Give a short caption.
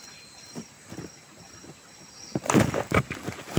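Rustling and light knocks of sticks and leaf litter being handled while a bamboo snare trigger is set.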